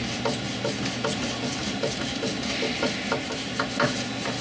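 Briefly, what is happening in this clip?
Screwdriver loosening a small screw at the corner of a plexiglass machine bed: light scraping and a run of small, fairly regular ticks as the screw turns.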